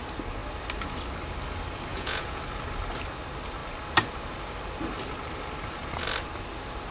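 European goldfinch cracking thistle seeds at a feeder: short, irregular dry crackles and ratchet-like clicks, about one every second, with one sharp click about halfway through.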